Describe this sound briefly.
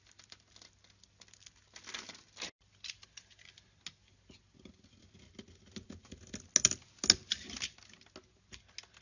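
Bars of soap being shaved with a blade and crumbled by hand: dry scraping and crunching strokes that come in short runs.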